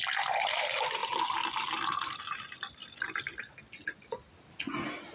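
Red wine spritzer (fröccs) poured into a glass. A steady pour of about two and a half seconds tails off into a few drips, with a short second trickle near the end.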